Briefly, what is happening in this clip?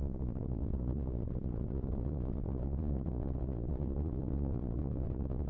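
Loud, steady wind buffeting on the microphone mixed with the road and engine noise of a BMW Z4 roadster driving at speed.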